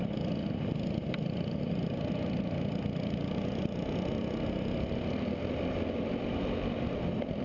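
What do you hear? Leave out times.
Racing kart's small engine running steadily under racing load, loud and close, with only small rises and falls in pitch.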